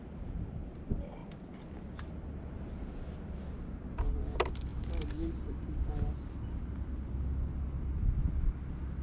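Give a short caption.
Wind rumbling on the microphone, with a few light clicks from handling the rod and reel and a single knock late on.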